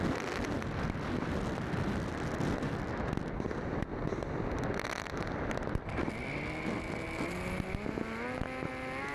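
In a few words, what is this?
RC plane motor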